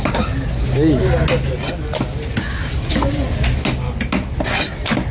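A large fish-cutting knife knocking and scraping against a wooden log chopping block as fish is cut, with a dozen or so sharp, irregularly spaced strikes.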